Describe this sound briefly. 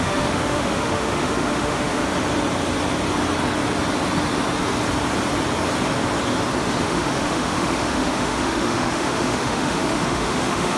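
1998 L&M PS 150-7-404 HC paper roll cut-off saw running with no roll in it: a steady mechanical hum that does not change as the saw arm swings down.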